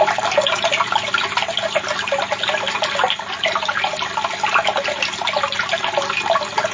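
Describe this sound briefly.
Water pouring steadily from a pipe and splashing into a pool, a continuous gurgling and splashing.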